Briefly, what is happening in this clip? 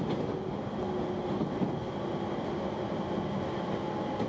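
Inside a JR East Joban Line passenger train running at speed: a steady rumble of wheels on the rails, with a few short clicks.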